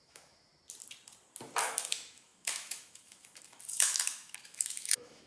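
Crinkling and clicking handling noises, like paper or plastic food packaging being moved and opened, in irregular bursts with the loudest crackles about two seconds in and again about four seconds in.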